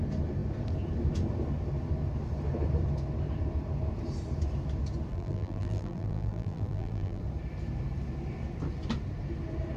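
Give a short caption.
Passenger train running at speed, heard from inside the carriage: a steady low rumble of wheels on rail, with a few faint clicks now and then.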